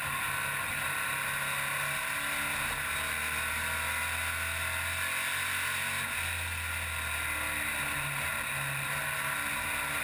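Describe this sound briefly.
Stock car engine heard from inside the cockpit, running steadily at low speed.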